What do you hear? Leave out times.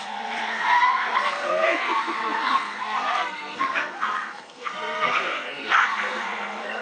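Tasmanian devils growling and screeching in wavering, rising and falling calls as they squabble, a sign of agitation that may be over territory or over someone coming close to their den.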